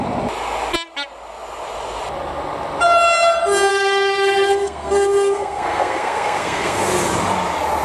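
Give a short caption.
Several British diesel passenger trains sounding two-tone horns, short blasts each pairing a higher note with a lower one, repeated many times across different trains. The rumble of the approaching trains fills the gaps between the blasts.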